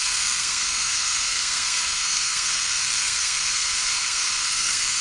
River Drava, Maribor, Slovenia - bridge fountain from underwater
hydrophone recording of underwater life in the river drava, accompanied by fountains that spray water into the river from the old bridge.
14 June 2012, 22:05